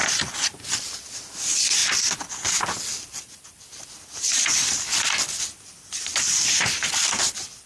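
Paper notebook pages being turned and handled, a series of crisp paper rustles that come about every two seconds.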